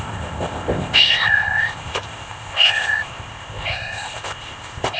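A grey-and-white cat meowing four times, each meow rising at the start and then held; the first, about a second in, is the longest.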